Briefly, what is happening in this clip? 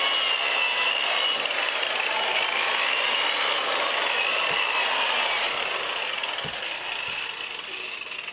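Milwaukee 5540 sander/polisher with a foam power pad and sanding disc, sanding the glassed surfboard: a steady motor whine over the grit grinding on the board, wavering in pitch as the pad is pressed and moved.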